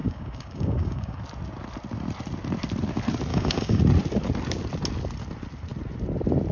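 Three racehorses galloping past, their hoofbeats drumming on the gallop track, loudest about three to four seconds in as they pass closest, then fading as they move away.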